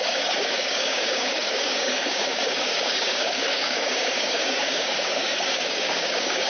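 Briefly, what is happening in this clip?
Small forest stream trickling over a rocky step into a pool: a steady, even rush of running water. A thin, steady high-pitched tone sits above it throughout.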